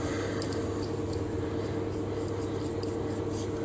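Steady low hum with a few faint small clicks as small metal and wooden bottle-stopper parts are handled by hand.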